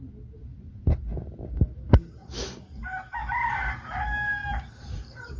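A rooster crowing once, starting about three seconds in and ending in a held note. Just before it come a couple of sharp knocks, the loudest about two seconds in.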